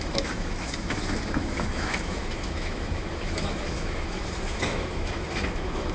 equipment used: Ipod Nano with Belkin TuneTalk
Down the stairs, through the turnstile, and into the metro, off we go.